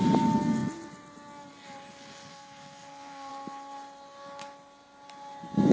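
Electric RC combat model plane's motor and propeller whining faintly overhead, a steady tone whose pitch drifts slightly lower as it flies. A louder low rumble covers it for the first second and again near the end.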